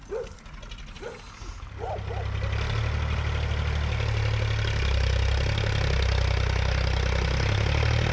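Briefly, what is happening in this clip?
IMT 539 tractor's three-cylinder diesel engine running steadily as it pulls a loaded manure trailer.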